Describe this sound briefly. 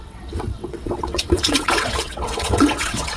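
Sewage sloshing and gurgling in a flooded drain inspection chamber as drain rods with a rubber plunger are worked into the blocked outlet pipe, with irregular splashes and knocks.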